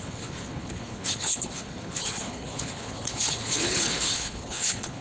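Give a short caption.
Gloved hands handling and turning a rust-crusted pocket knife: scattered small clicks, scrapes and crinkles of corroded metal and rubber gloves.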